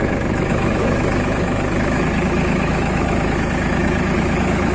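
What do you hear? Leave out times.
Escort tractor's diesel engine running steadily under load as it pulls a disc plough through soil.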